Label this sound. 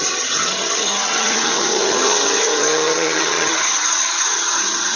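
car engine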